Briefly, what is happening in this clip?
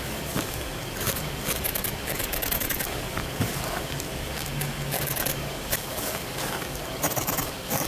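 A felting needle stabbing rapidly into a small ball of wool.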